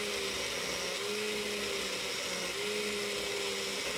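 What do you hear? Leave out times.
Countertop glass-jar blender pureeing a thick jerk marinade of scotch bonnet peppers, green onions, spices, soy sauce and brown sugar.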